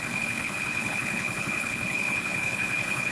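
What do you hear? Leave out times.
WARCO lathe running with a milling cutter in its spindle.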